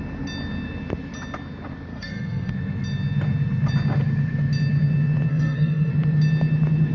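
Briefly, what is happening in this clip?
Horn of a one-eighth scale ride-on model diesel locomotive giving two short blasts, the signal for moving off.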